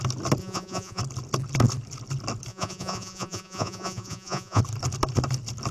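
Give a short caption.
Kayak paddling at sea: water splashing and slapping against the plastic hull and paddle blades, a dense steady crackle of spray and small waves.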